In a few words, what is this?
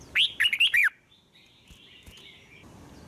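bulbul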